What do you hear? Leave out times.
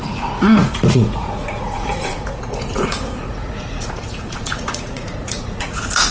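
Eating and drinking at a table, close to the microphone: sipping from a glass and small clicks and taps.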